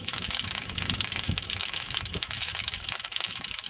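Dense, steady crackling rustle made up of many small clicks at every pitch, of the kind that wind or handling makes on a camcorder's microphone.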